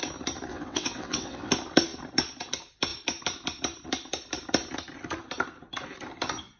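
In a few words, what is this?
spinning top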